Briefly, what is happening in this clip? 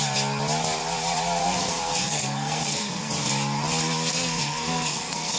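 Backpack brush cutter engine running at high speed while cutting weeds.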